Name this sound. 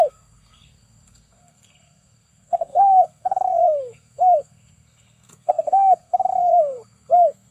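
spotted dove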